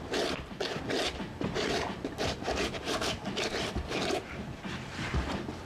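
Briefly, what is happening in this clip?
JCB rigger boot's muddy sole wiping back and forth over white Nike Air Max 95 trainers: rubbing and scraping in repeated, irregular strokes.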